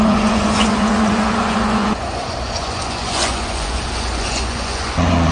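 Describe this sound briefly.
Steady low engine hum with wind and surf noise.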